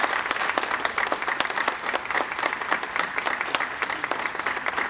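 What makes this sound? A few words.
applause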